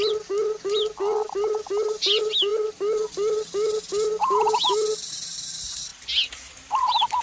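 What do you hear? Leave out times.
Birds calling.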